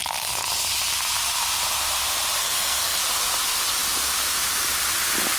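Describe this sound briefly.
Steady, even hiss.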